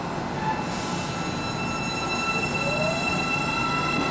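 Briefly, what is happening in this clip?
Hyundai-Rotem 9500-series electric train pulling out of the platform. There are two short hisses.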